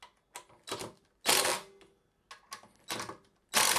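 Cordless DeWalt impact driver hammering bolts tight in short bursts, the two loudest about half a second long, with shorter rattles between them. The bolts are being driven down hard against crush washers.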